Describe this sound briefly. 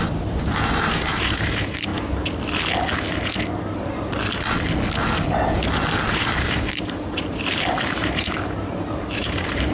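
Small birds chirping in rapid high series, with soft scraping and crunching as a small metal blade on a stick is dragged through dry sand.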